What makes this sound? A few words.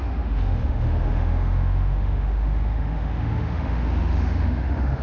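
wind noise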